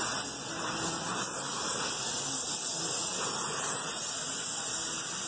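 Brazing torch flame hissing steadily as it heats a copper refrigerant line joint, with brazing rod being melted into the fitting.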